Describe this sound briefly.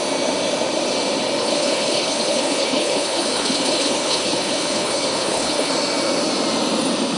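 Vario XLC model helicopter's turbine engine and main rotor running, with a steady high whine over a rushing rotor noise as it hovers low.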